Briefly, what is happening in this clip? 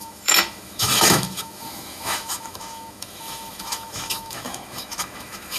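Small metallic clicks, taps and scrapes of hands and a small tool working loose the potentiometer fittings on a record player's metal chassis plate.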